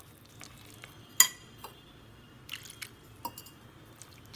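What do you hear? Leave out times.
Metal spoon stirring flour and water into a batter in a small glass bowl, clinking against the glass now and then.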